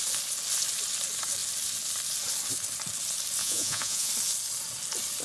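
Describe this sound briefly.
Flour-dredged young bream frying in hot oil in an aluminium pan: a steady high sizzle.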